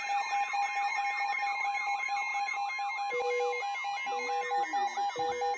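Several weather alert radios sounding their alarms together for a severe thunderstorm warning: a warbling siren-like sweep about three times a second over steady and stepped high beeping tones. About halfway through, a lower beep joins about once a second, three times. All the alarms cut off together at the end.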